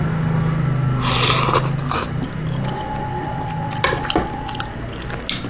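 Close-miked eating sounds: a mouthful of spicy seafood cup noodles being chewed, with a few sharp clicks around four seconds in as a metal spoon is set down on a wooden tray.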